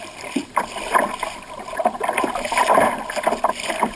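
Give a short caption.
Choppy water slapping and splashing against a plastic fishing kayak's hull, in irregular knocks and splashes.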